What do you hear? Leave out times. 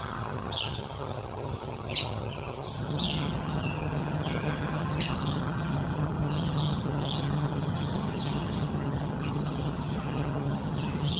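Small birds chirping.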